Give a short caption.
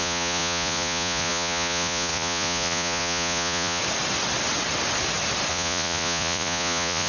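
Kanyu Falls, a tall waterfall in full flow, its falling water making a steady rushing noise.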